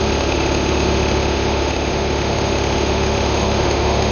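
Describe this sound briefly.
Minibike engine running steadily at cruising speed on the road, its note holding even.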